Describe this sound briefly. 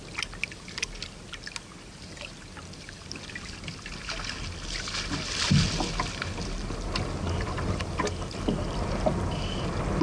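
Water slapping against the hull of a small fibreglass flats skiff, with scattered light knocks on the deck.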